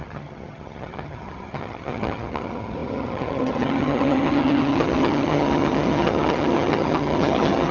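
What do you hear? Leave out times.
Electric multiple unit running along the platform.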